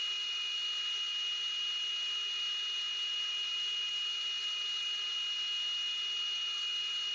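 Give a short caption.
Wood lathe running with a steady high-pitched electric whine.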